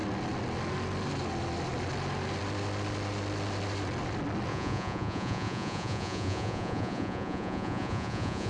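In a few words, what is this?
boat engine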